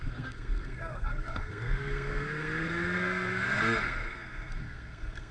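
Snowmobile engine revving up, its pitch climbing steadily for about two seconds before it drops away suddenly about three and a half seconds in.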